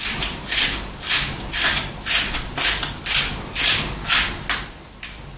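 Hand-twisted salt mill grinding salt: a quick series of short, gritty crunching strokes, about two to three a second, with a brief pause near the end.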